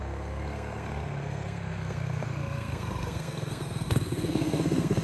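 Honda GX160 single-cylinder four-stroke engine on a mini bike, running under way and growing steadily louder as the bike approaches, its separate firing pulses distinct in the last couple of seconds.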